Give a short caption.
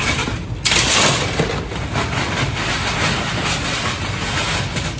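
A plastic bin liner rustling and loose LEGO pieces clattering as hands rummage through them.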